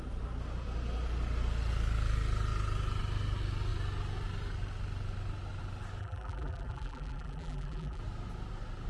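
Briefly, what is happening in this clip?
Street traffic: a motor vehicle passes close by.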